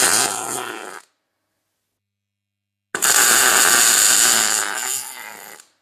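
Wire-feed welding arc crackling through two short welds that join thin expanded metal to a steel plate. The first weld stops about a second in; the second strikes sharply about two and a half seconds in and runs for nearly three seconds. Each is loudest at the strike and tapers off before it cuts out.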